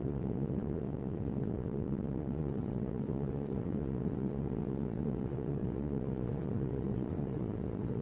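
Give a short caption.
Jet airliner cabin noise in cruise: a steady low roar of engines and airflow, with a few faint clicks.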